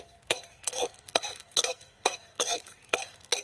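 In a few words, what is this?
spatula in wok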